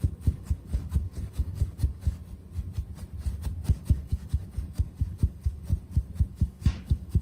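Steady, rhythmic soft taps of a palm against the rim of a stainless steel mesh sieve, about four a second, knocking flour through the mesh.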